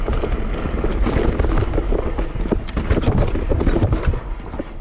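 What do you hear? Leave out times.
Downhill mountain bike riding fast over a rough dirt trail.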